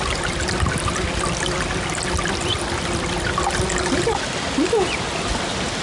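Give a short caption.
Ducklings peeping faintly in short, high, repeated chirps over the soft trickle of a creek.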